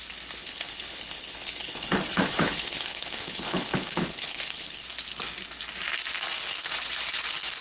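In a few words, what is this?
frying pan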